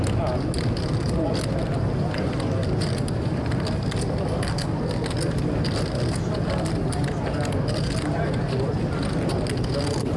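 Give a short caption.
Poker tournament room ambience: a steady murmur of many distant voices, with frequent short clicks of poker chips being handled.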